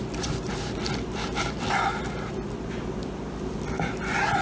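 Knife slicing through grilled flank steak on a wooden cutting board: soft, faint cutting sounds and one sharp tap of the blade on the board about four seconds in, over a low steady hum. Soft breathing is heard twice.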